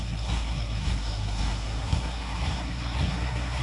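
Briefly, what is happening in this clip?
Diesel dump truck engine running under load, with a steady heavy drone.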